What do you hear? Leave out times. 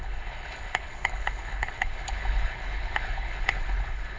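KTM dirt bike ridden slowly over loose, rocky coal waste: irregular sharp clicks and rattles over a low rumble.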